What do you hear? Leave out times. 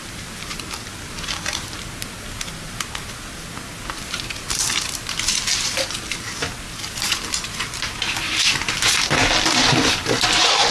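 Flexible plastic bath mat being handled by hand: bent, slid and smoothed flat, giving crinkling, rustling and small clicks in uneven bursts.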